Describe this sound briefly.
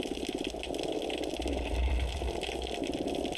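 Underwater ambience heard through a camera's waterproof housing.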